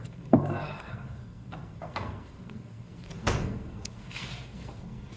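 A refrigerator door shuts with a sharp knock about half a second in. Another knock follows about three seconds later, with light handling and rustling noises between.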